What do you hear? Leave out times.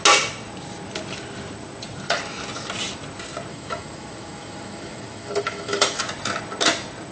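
Scissors snipping through a thin white plastic tray, with the stiff plastic clicking and crackling as it is cut and handled.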